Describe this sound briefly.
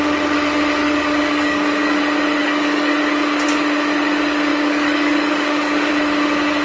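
Vertical milling machine running with a steady whine over machining noise as the cutter mills a steel workpiece.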